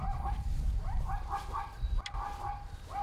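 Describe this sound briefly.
Plains zebra barking.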